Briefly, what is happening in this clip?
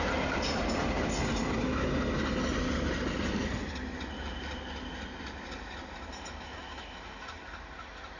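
WDM-3D diesel locomotive passing close by.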